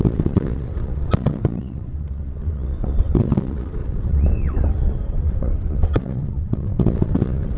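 Aerial fireworks display: a steady rolling rumble of shell bursts and crackling, with several sharp bangs a couple of seconds apart and a few short high whistling tones.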